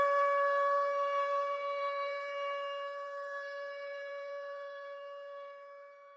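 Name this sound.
musical note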